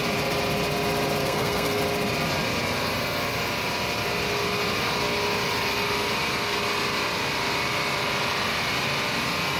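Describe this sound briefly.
GMK RECO130 dry wire chopper, a scrap-wire granulator with built-in density separator, running steadily while processing wire: a continuous loud machine drone with several steady tones over a broad rushing noise.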